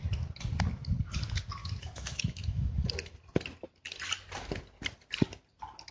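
Irregular clicks, knocks and rustling over a low rumble: close handling and water noise as a gloved hand grabs a hooked fish at the water's surface.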